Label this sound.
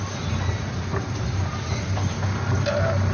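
escalator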